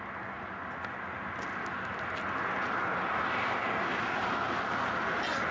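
Rushing noise of a passing vehicle, swelling over several seconds and loudest about three and a half to four and a half seconds in.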